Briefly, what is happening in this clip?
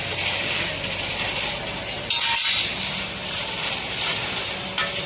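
A wheeled excavator's diesel engine runs steadily while bricks and rubble clatter and crack as the building is knocked down.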